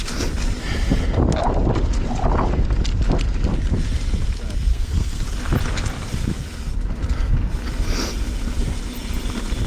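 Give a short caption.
Mountain bike riding down a dirt singletrack: a steady low rumble of tyres and wind on the helmet-level microphone, with scattered rattles and knocks from the bike over rocks and roots.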